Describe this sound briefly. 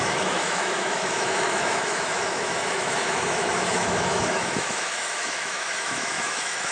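Oxygen-propane preheating torch burning steadily into a thermite-weld mould on a railroad rail, a constant rushing hiss of the flame. It is the preheat stage that brings the rail ends up to heat before the thermite pour.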